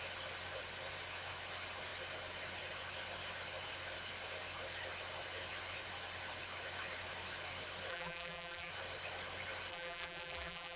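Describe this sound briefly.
Computer mouse buttons clicking: sharp single clicks and quick double-clicks at irregular intervals, over a faint steady hum.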